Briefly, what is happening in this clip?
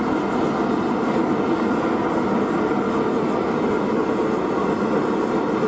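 Propane forge burners running with a steady rushing hiss while a steel billet heats.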